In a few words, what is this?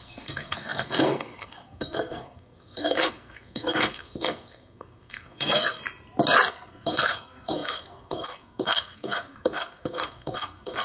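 fork and plate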